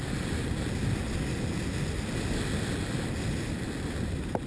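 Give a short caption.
Wind buffeting a camera microphone at riding speed, a steady low rumble, with scattered clicks and rattles from rolling over a rough gravel track.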